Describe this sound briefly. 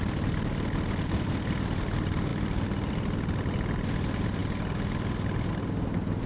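2008 Honda Shadow 750 Aero's V-twin engine and exhaust running steadily while the motorcycle cruises, heard from the rider's seat.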